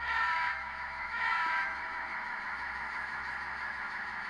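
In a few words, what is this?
model train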